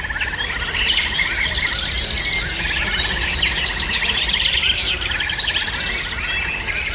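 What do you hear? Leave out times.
Many birds chirping and singing together over a steady, rapidly pulsing insect-like trill.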